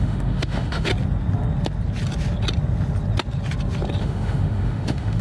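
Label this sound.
hoe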